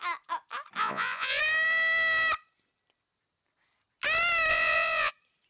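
A child's voice: a quick run of short high squeals, then two long, very loud, high-pitched screams, each about a second long, with a pause of almost two seconds between them.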